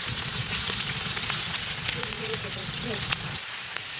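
Onions and green chillies sizzling in hot oil just after going in: a steady frying hiss with scattered small crackles.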